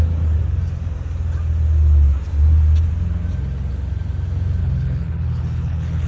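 Low, steady rumble of car engines, swelling briefly about one and a half to two and a half seconds in.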